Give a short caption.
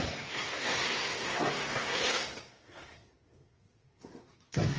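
Steam iron hissing as seams are pressed.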